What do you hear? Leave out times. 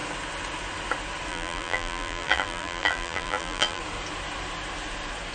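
Chopped onion tipped into hot oil in a pot and sizzling with a steady hiss.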